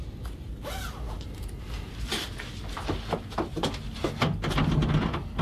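Irregular knocks and clatters with a low rumble, and a short creak about half a second in.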